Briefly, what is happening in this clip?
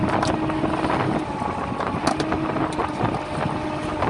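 A fishing boat's motor runs as a longline is hauled in.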